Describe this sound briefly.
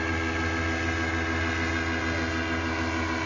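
Paramotor engine and propeller droning steadily overhead.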